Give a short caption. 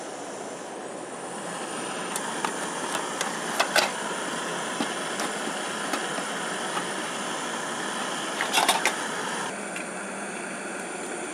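Metal tins and cooking gear clattering as they are unpacked.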